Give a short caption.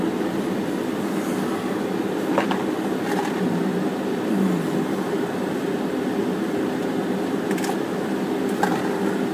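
Steady low mechanical hum inside a parked car's cabin.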